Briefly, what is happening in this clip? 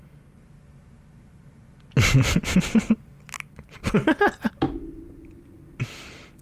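A man laughing softly into a close microphone: breathy chuckles and exhaled sighs in a few short bursts.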